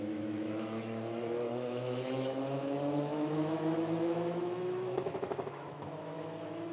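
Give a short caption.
Porsche 962 IMSA GTP race car's single-turbo flat-six accelerating past, its pitch climbing steadily before dropping away and fading.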